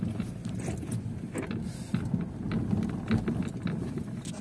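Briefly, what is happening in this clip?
A car's low road rumble heard from inside the cabin as it drives over a rough, potholed dirt road, with frequent knocks and rattles from the tyres and suspension hitting bumps.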